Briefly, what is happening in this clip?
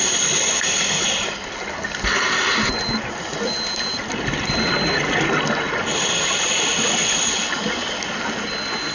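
Scuba regulator breathing heard underwater.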